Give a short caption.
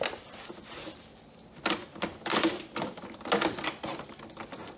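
Yellow cloth wiping a multifunction printer's plastic casing, scanner lid and glass: scattered taps and clicks of hand and cloth against the casing.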